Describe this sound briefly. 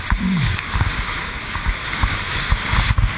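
Wind buffeting a windsurf rig's action camera microphone, with water rushing and spray hissing under a board planing across choppy sea.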